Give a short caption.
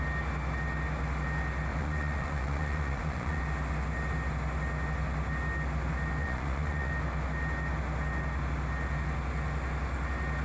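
Komatsu hydraulic excavators' heavy diesel engines running with a steady drone. A high repeating beep alarm.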